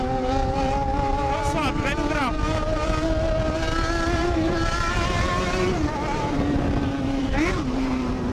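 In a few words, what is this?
motorcycle engine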